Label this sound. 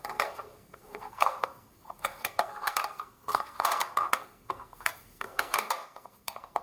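plastic housing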